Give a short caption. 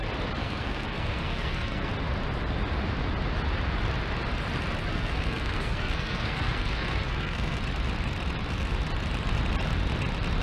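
Falcon 9 first stage's nine Merlin engines firing during ascent: a steady, dense rocket rumble, heaviest in the low end, that holds even throughout.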